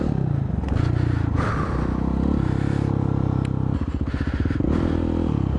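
Kawasaki KX450F four-stroke single-cylinder motocross engine running hard under the rider's throttle, the revs dropping just after the start and climbing again. About four seconds in it falls to a low chugging pulse before picking up again near the end.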